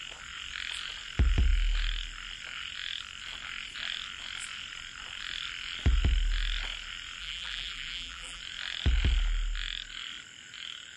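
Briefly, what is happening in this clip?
Night chorus of frogs and insects: a steady, dense, high trilling chorus.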